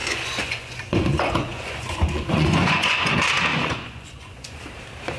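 Hard plastic parts of a BMW X3 LED headlight being handled and set down on a wooden workbench: irregular knocks, clicks and rattling starting about a second in, easing off near the end.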